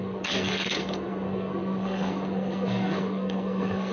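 Packaged costume jewellery, pieces on cardboard cards and in plastic packets, slid and shifted by hand on a tabletop: a brief rustling clatter about half a second in, then only a steady low hum.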